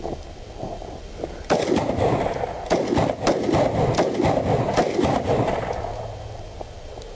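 Gunfire: a volley of about ten sharp, irregularly spaced shots starting a couple of seconds in, over a rushing noise that dies away.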